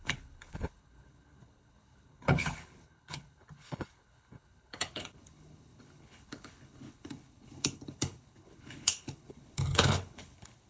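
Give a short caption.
Cooking clatter at a gas stove: a non-stick frying pan and a spatula knocking and scraping against it as a naan is warmed and turned, with scattered sharp clicks and knocks.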